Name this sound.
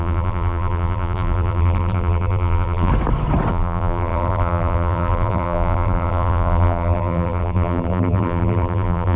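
vehicle engine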